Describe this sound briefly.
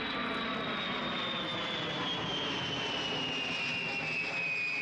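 Boeing E-3A Sentry AWACS flying past low overhead on its four TF33 turbofan engines: a steady jet roar with a high whine that slowly drops in pitch as the aircraft passes and draws away.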